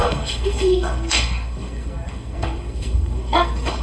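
A dog whining in short, soft calls, with one sharp click a little over a second in.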